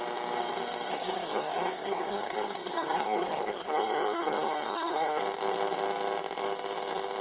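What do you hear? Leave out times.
GoldStar T-609 transistor radio's speaker giving a steady buzzing hum with static as the AM dial is turned between stations.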